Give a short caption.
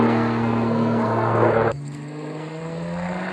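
Aston Martin DBS V12 engine accelerating toward and past, growing louder and rising in pitch through the gears. It comes in several short clips, each cut off suddenly.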